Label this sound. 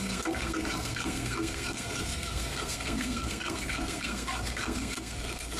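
spatula in wok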